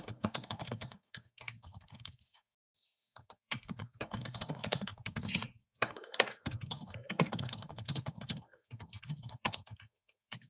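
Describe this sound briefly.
Typing on a computer keyboard.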